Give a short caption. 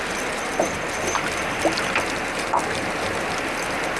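Steady wind and lake-water wash around a small aluminum boat.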